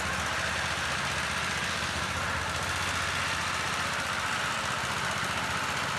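Single-cylinder diesel engine of a two-wheel tractor running steadily with a fast knocking chug as it drives off carrying a rice threshing machine.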